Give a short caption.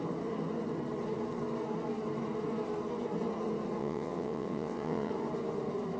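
Many honeybees buzzing together in a dense, steady hum from a colony.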